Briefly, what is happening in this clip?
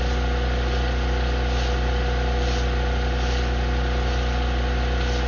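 A steady engine hum with unchanging tones, like an engine or generator idling.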